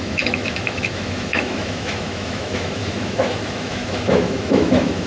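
Small metal tool clicks and taps against a B&G pump's cast-iron bearing bracket while an Allen set screw is worked on: a quick run of light ticks near the start, a single click a second later, a few dull knocks toward the end and one sharp click at the very end.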